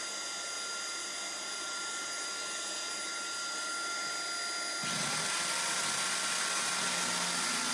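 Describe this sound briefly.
Angle grinder in a dust shroud cutting a groove into a wall, with a canister vacuum cleaner running on the shroud's hose to draw off the dust.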